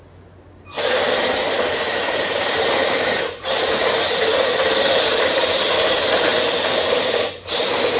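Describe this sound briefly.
Home-built RC tank running on its two 12 V 555 reduction gear motors, its motorcycle-chain tracks whirring and clattering under the weight of a rider.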